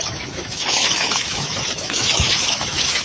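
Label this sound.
leaves rustling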